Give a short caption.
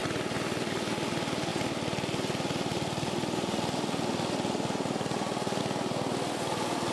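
ATCO self-propelled cylinder lawn mower's small petrol engine running steadily as the mower cuts grass; the freshly restored mower is working well.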